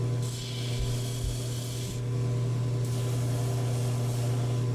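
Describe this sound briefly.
Grizzly G1015 knife blade belt sander running with a steady hum while a maple handle block is pressed against the belt.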